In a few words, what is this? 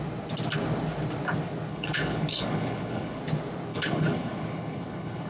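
computer mouse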